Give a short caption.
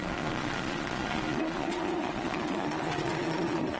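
Volvo mini excavator's diesel engine running steadily while it works, with the bucket scraping and crunching through dirt and stones now and then.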